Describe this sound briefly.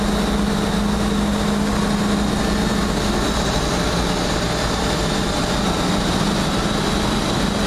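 Steady, continuous noise of a running asphalt plant's machinery.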